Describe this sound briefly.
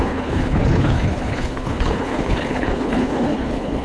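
Wind buffeting the camera microphone and the tyre noise of a mountain bike rolling fast down a dirt trail, with scattered clicks and knocks from the bike rattling over the ground.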